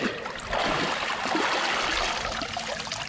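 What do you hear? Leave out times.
Water trickling and splashing.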